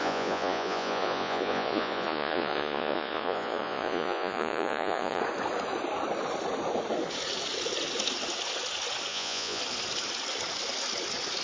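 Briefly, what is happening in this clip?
A shallow rocky stream running steadily.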